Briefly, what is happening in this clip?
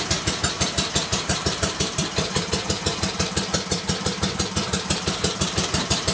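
Small bangka boat's engine running steadily with an even, fast chugging pulse, heard loud and close from just above it.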